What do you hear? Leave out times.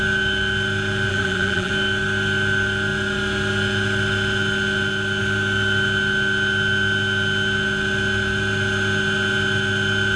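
MD500 helicopter's turbine engine and main rotor running steadily at ground idle, heard from inside the cockpit: a constant high whine over a low, gently pulsing rotor drone.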